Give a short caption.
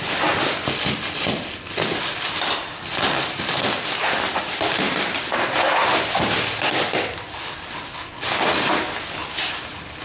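Clear plastic stretch film and bubble wrap being pulled off, torn and crumpled by hand: an irregular run of crinkling and rustling, with scissors cutting into the wrapping.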